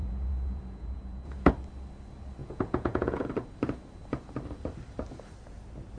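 An interior door handle being worked: one sharp click about one and a half seconds in, then a run of quick rattling clicks from the latch. A low drone fades out at the start.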